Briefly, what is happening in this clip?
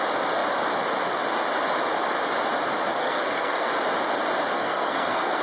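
Chenuis Falls pouring close by: a steady, unbroken rush of falling and splashing water.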